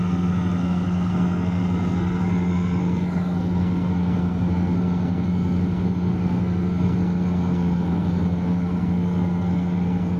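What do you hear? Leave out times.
Combine harvester running while cutting wheat: its diesel engine and threshing machinery give a loud, steady drone.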